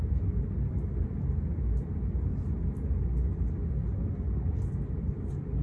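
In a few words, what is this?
room tone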